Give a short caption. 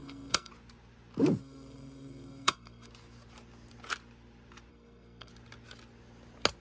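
Small drive motor of a Philips AQ6492 personal cassette player running with a steady low hum that stops and restarts several times, broken by about eight sharp plastic clicks from its buttons and cassette door. The motor turns but the pinch roller slips so the tape does not play, which the owner puts down to a loose drive belt.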